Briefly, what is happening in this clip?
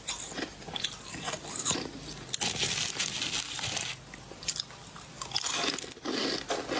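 Close-miked biting and chewing of soft, granular freezer frost: rapid, continuous crunching and crackling.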